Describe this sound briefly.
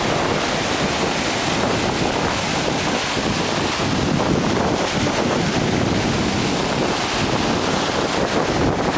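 Sea surf.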